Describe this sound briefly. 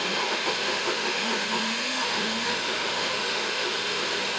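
A few light knocks.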